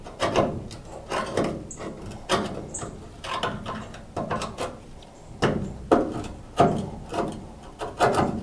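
Pliers tearing and picking away rusted-through sheet steel from a VW bus's lower A-post: a string of short, irregular scrapes and cracks, about one or two a second.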